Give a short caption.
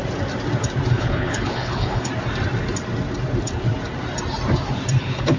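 Road noise inside a moving car's cabin.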